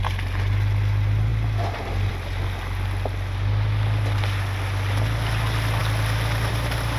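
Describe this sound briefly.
A vehicle engine droning steadily while driving, with tyre and road noise, heard from inside the cab.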